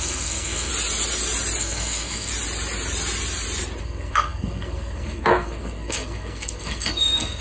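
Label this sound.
cooking spray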